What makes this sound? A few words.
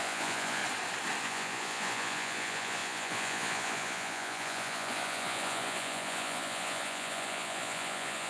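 floodwater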